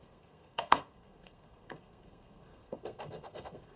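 Quick rasping strokes of a plastic scratcher scraping the coating off a scratch-off lottery ticket on a wooden table, starting about three seconds in. Before that, two sharp clicks just before the first second and a third about two seconds in.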